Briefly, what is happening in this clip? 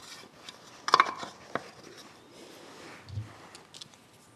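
Hand work on an electric motor's metal terminal box: scattered clicks, taps and scrapes of a screwdriver and the cover being handled and fastened.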